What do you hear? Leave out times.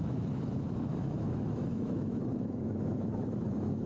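Steady running noise of a group of motorcycles and scooters riding together on the road, heard from one of the moving bikes.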